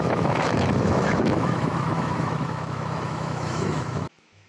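Wind rushing over the microphone from a moving vehicle, with a steady low engine hum underneath; it cuts off abruptly about four seconds in.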